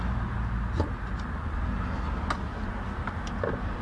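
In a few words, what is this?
power drill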